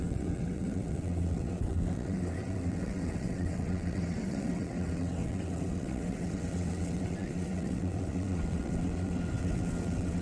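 Kubota DC-70 rice combine harvester's diesel engine running steadily while the machine cuts rice, a continuous low hum under a dense mechanical noise.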